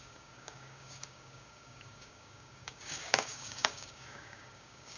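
Fingernails picking and scratching at the peel-off paper backing of a sticky circle with batting: faint scratches and scattered clicks, with a cluster of sharper clicks about three seconds in and a short papery rustle near the end.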